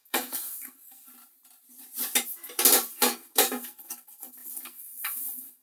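Hard plastic body of a Tetra EX 800 Plus canister filter being handled and turned over: a run of irregular knocks, clicks and rattles of plastic parts against each other and the desk, busiest around the middle.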